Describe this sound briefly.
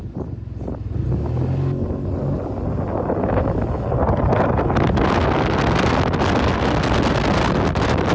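Wind buffeting the microphone of a handlebar-mounted phone on a moving Yamaha TMAX 530 scooter, over the low hum of its parallel-twin engine.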